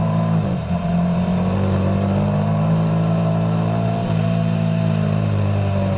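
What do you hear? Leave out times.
Motorcycle engine running on the road, its pitch rising and falling with the throttle.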